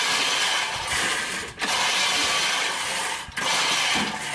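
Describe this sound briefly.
Sun Joe reel lawn mower cutting tall grass.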